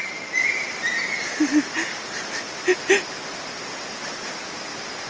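A dog whining in short, high-pitched cries: a quick double cry about one and a half seconds in, and another pair about three seconds in.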